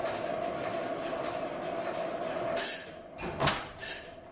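Pattin Brothers four-cycle oilfield engine running, with a steady rushing noise for the first few seconds. About three seconds in the rush drops away and the engine's slow, heavy exhaust beats come through, about one a second, each followed by a softer knock.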